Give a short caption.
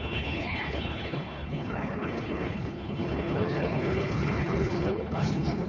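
Busy street traffic: motor vehicles running close by, with people's voices mixed in.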